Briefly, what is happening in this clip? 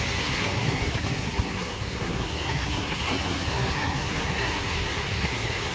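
Small waves washing onto a sandy beach, a steady hiss, with wind buffeting the microphone as a low, fluttering rumble.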